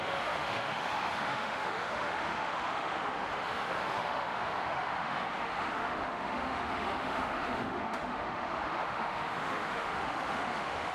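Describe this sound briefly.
Steady road traffic noise from lorries and cars passing on a dual carriageway: continuous tyre roar mixed with diesel engine noise.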